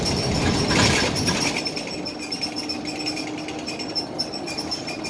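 Interior of a Scania L94UB single-decker bus on the move: steady engine and road noise with interior panels and fittings rattling. There is a brief hiss about half a second in, and the engine hum changes pitch partway through.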